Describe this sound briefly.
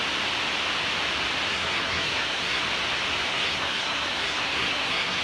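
Steady, even hiss of room tone, with no other sound standing out.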